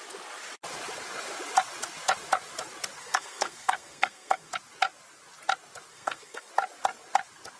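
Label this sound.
knife chopping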